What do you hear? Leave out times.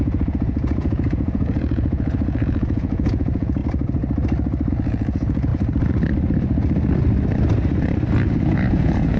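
Dirt bike engine running steadily under throttle on a trail, heard from the rider's own bike.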